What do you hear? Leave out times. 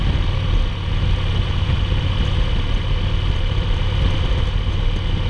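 Engine of a 2008 Yamaha Roadliner (XV1900), an air-cooled V-twin, running steadily at highway cruising speed, heard from the saddle with wind noise.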